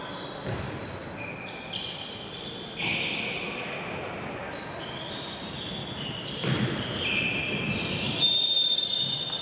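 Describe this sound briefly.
Indoor handball play on a wooden court: sports shoes squeak sharply, over and over, and the ball thuds a few times as it is bounced. Players' voices call out, and the sound echoes around the hall.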